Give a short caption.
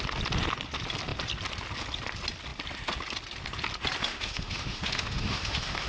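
Downhill mountain bike rattling over a rocky trail at speed, picked up by a GoPro on the bike or rider: a continuous clatter of tyres, chain and frame knocking on rocks.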